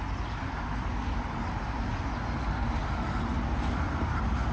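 Water of the Schiessentümpel cascade tumbling over rocks: a steady rush with a deep rumble underneath.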